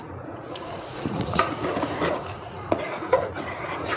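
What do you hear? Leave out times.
A hand-held dal masher churning and mashing cooked spinach dal in an aluminium pressure-cooker pot. It makes irregular wet squelching and scraping strokes, with the occasional knock against the pot.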